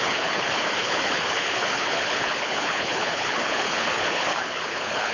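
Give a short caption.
Heavy rain pouring down in a steady, dense hiss.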